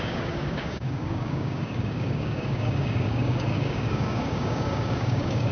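Heavy road traffic: a steady rumble of engines from a jam of cars, motorcycles and trucks. A short click and dip about a second in.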